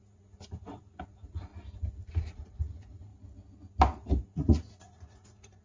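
A throttle cable being set into a small steel bench vise and the vise clamped shut: irregular clicks, scrapes and metal knocks, the loudest two knocks about four seconds in, over a faint steady hum.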